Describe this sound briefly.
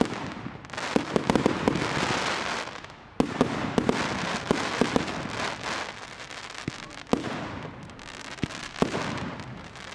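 Fireworks display.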